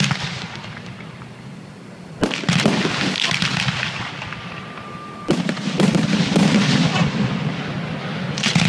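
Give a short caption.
Aerial fireworks display.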